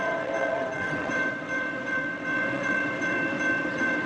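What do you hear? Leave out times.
Railroad grade-crossing warning bell ringing in rapid repeated strokes as the gate arm comes down.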